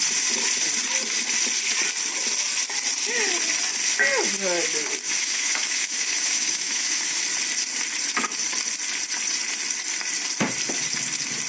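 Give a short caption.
Chopped onions sizzling steadily as they fry in oil in a stainless steel pot, cooking down toward golden brown. A wooden spoon stirs and knocks against the pot now and then.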